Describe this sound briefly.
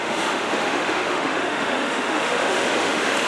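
Double-stack intermodal well cars of a freight train rolling past: a steady, loud rush of steel wheels on rail, with scattered clicks as the wheels cross rail joints.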